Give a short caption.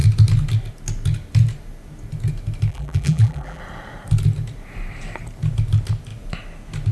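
Typing on a computer keyboard: irregular bursts of keystrokes with short pauses between them, as code is written in a text editor.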